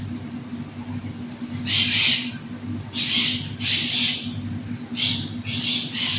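Short scratchy rustles of yarn pulled through the fabric by a crochet hook, six quick bursts in the second half, as single crochet stitches join two crocheted panels; a steady low hum underneath.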